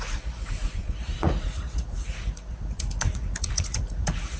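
Typing on a computer keyboard: scattered key clicks, with a quick run of them as a file name is typed and a louder single click about one and a half seconds in.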